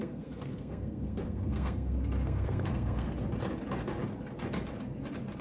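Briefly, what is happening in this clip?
Scattered clicks and light knocks of a motherboard and parts being handled and fitted inside a small sheet-metal mini PC case.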